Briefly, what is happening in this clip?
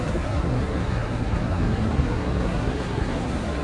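Steady wind buffeting the microphone over the rush of choppy river water.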